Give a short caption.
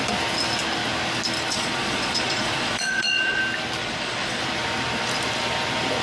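Scattered clinks and knocks of kitchen work at a ceramic bowl of chilled noodle sauce, ice cubes clinking against the bowl.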